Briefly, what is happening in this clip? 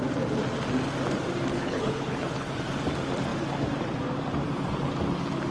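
Diesel engines of heavy military trucks running steadily as a slow column drives past, a constant low engine hum under road and tyre noise.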